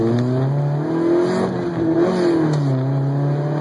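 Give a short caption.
1988 Honda CRX's four-cylinder engine, heard from inside the cabin while the car is driven hard around an autocross course. The engine revs up and down with throttle and gear changes, rising and falling several times.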